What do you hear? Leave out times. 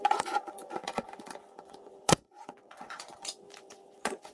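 Quick-grip bar clamps and pine boards being handled: scattered clicks and knocks over a steady motor hum.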